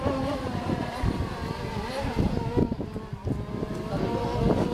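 Gas-powered RC racing boats running flat out across the water, their small two-stroke engines giving a high, steady whine that wavers slightly in pitch.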